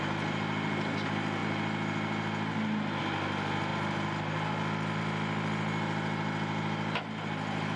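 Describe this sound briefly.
Backhoe engine running steadily under way.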